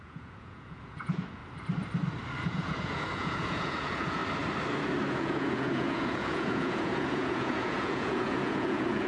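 JR West commuter electric train passing at speed: a few sharp clacks as it comes in, then its running noise of wheels on rail builds to a steady loud rush.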